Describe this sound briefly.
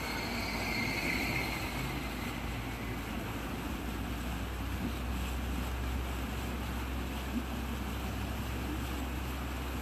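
A van driving through floodwater: its engine gives a low steady hum while the wheels churn and spray water continuously.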